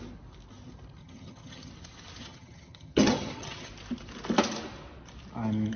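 Plastic packaging of a wiring connector kit crinkling as it is handled, with a sudden sharp rustle about halfway through and a second one about a second and a half later.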